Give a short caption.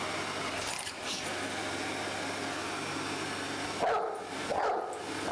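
Vacuum cleaner running steadily, with a low hum and a steady whine.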